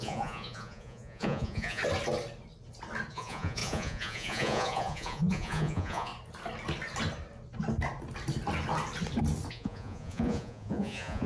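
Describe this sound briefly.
Water sloshing and splashing in a plastic basin as a wet cat is washed by hand, in irregular splashes with the odd knock.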